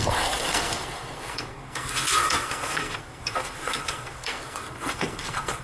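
Scattered light clicks and rustles of someone handling and adjusting equipment, coming irregularly, with a few louder knocks in the middle.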